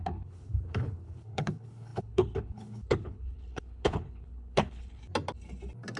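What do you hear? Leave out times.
Aluminium drink bottles clinking and being set down on glass refrigerator shelves in a run of sharp clicks and knocks.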